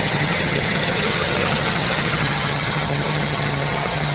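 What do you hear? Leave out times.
Diesel engine of heavy earthmoving machinery running steadily.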